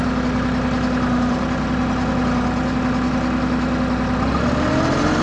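Bandit stump grinder's engine running steadily as the machine is driven, rising in pitch about four and a half seconds in as it revs up a little.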